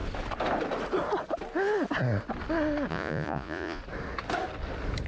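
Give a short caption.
Deviate Highlander trail mountain bike riding fast down a dusty dirt trail: steady tyre and rolling noise with rattles and knocks over the bumps.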